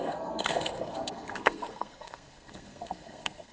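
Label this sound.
scuba bubbles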